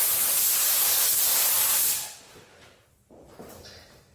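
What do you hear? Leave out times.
Paint spray gun spraying a first coat of primer onto a pickup truck body.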